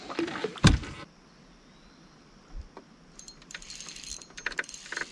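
A small crappie released over the side of a boat drops back into the lake with a single short splash about a second in. From about halfway on, faint scattered clicking and light rattling.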